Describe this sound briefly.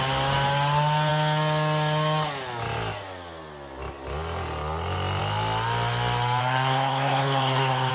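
Petrol chainsaw cutting into a large tree, the engine held high under load with its pitch sagging briefly now and then as the chain bites.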